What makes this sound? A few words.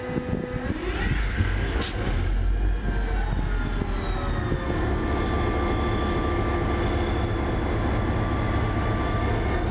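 locomotive engine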